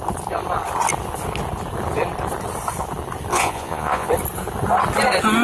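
Wind rumbling on a phone microphone, with faint indistinct voices. Near the end a louder voice close to the microphone makes a sound that wavers in pitch.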